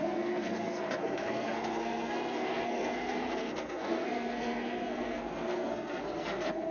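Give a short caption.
Air-cooled Tatra diesel truck engines working hard as the heavy 8x8 and 6x6 trucks climb and descend steep dirt banks: a continuous heavy engine sound with rattle.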